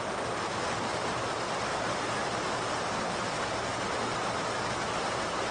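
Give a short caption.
Small fast-flowing stream rushing over rocks in little rapids: a steady, even rush of water.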